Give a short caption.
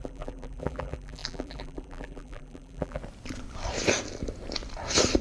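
Close-miked mouth sounds of eating soft, cream-filled crepe cake: wet chewing and lip smacks throughout.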